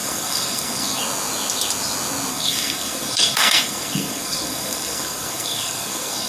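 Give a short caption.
Sharp plastic clicks and knocks as the fridge's plastic back panel is screwed back in place.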